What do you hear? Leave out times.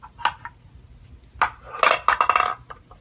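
Wooden Montessori ball-drop box with a plastic ball: a series of short rattling clatters, about eight bursts, as the ball is pushed through the hole in the lid and rattles and rolls through the box, and small hands knock on the wood.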